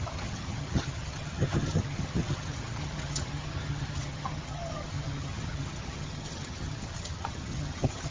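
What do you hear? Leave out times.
Domestic hens clucking, with a few drawn-out calls.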